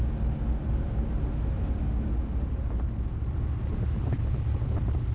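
Passenger ferry's engine running, a steady low drone with a few held tones and a steady hiss above it.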